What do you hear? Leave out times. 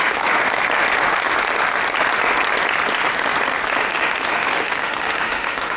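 Audience applause, with one person clapping close by.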